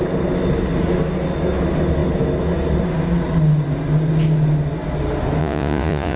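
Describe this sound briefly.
Pesa Swing tram door warning: a steady high beep.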